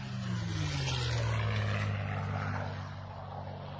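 Propeller airplane going by: its engine drone grows louder with the pitch dropping as it passes, loudest about one and a half seconds in, then eases off to a steadier drone.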